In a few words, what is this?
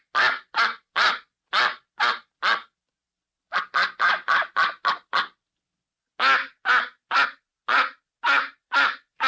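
duck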